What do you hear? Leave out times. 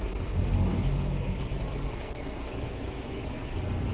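Vehicle engine running at idle, a steady low hum.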